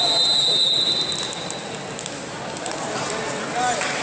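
A whistle blows one long, steady, high note for nearly two seconds, over the shouting and chatter of people in the hall.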